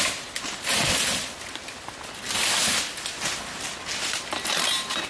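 Rustling and crunching of dry palm fronds, leaf litter and cut poles being moved about, in about five separate half-second bursts.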